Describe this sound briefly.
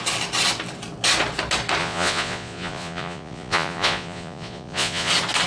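A utility knife cutting through a sheet of paper stencil, with the paper rustling as it is handled and the cut-out piece lifted free.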